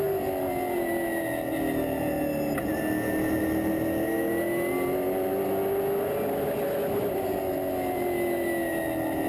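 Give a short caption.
Race car's V8 engine, heard from inside the cockpit at racing speed.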